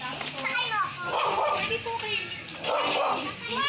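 A dog barking twice, about a second and a half apart, amid people's voices.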